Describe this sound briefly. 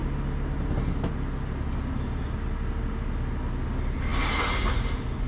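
Bin lorry's diesel engine running, heard from inside the cab, its note changing a few times as the truck drives and slows.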